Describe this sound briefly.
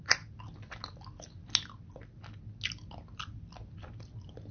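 Close-miked chewing of soft Royce nama chocolate, a cocoa-dusted ganache.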